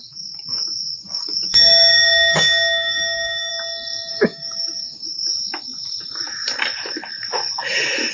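Bell crickets chirping in a steady high trill. About one and a half seconds in, a single chime rings out over about three seconds.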